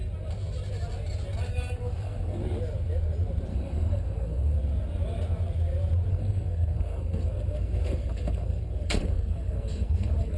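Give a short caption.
A 1979 Volkswagen Golf GTI's four-cylinder engine idling as a steady low rumble, heard from inside the car's cabin, with people talking around it.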